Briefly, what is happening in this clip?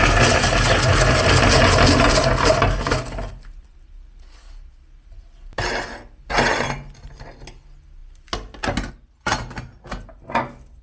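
Electric meat grinder running and crunching ice cream cones into crumbs: a steady motor hum under dense crackling.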